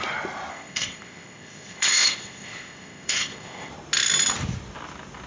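Hand socket ratchet clicking in several short bursts, the loudest about two seconds in, as it is worked on the swing cylinder fittings of a Case 580D backhoe.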